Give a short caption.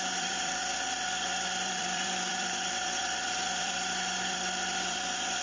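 Industrial sewing machine clutch motor, flood-soaked and freshly oiled, running with a steady hum and a high whine. The mechanic takes noise like this to mean the motor may need a new bearing.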